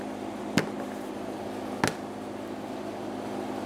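Two short, sharp clicks about a second apart as the fuel hard lines are pressed into the molded clips on the fuel tank, over a steady low hum.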